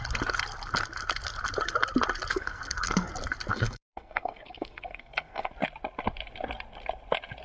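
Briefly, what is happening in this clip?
Underwater sound picked up by a submerged camera: dense, irregular crackling clicks over a steady low rumble of moving water.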